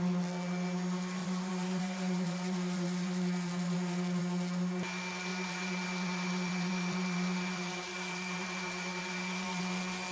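Electric random orbital sander running steadily with a motor hum, its fine-grit disc sanding the plastic hull of a kayak. About four and a half seconds in, the sound shifts abruptly and a thin high whine comes up stronger.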